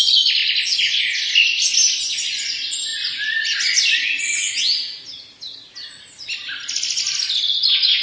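Many small birds chirping and trilling over one another in a dense, continuous chorus, with a brief lull about halfway through.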